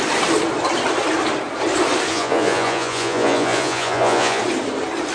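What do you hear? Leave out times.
Water sloshing and splashing without a break.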